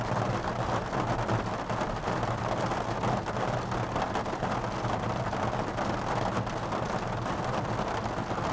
Soundscapes > Nature
Light Autumn Rain on the Metal Roof of the Car #002
The sound of November rain on the metal roof of the car
autumn, car, field-recording, metal, rain, raining, water, weather